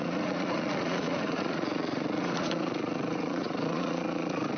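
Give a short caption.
Yamaha WR450F's single-cylinder four-stroke engine running as the dirt bike is ridden along a forest single track, its note rising and falling with the throttle.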